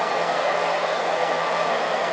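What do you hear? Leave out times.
Hair dryer blowing steadily on its hot, low-speed setting: a continuous rush of air with a faint steady motor hum under it.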